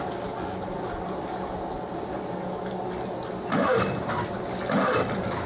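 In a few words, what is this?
outboard pull-starter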